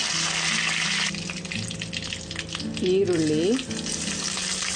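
Curry leaves spitting and sizzling in smoking-hot mustard oil in a kadai. The hiss is loudest for the first second, then drops to a lighter crackle with sharp pops. Chopped onion is tipped into the oil near the end.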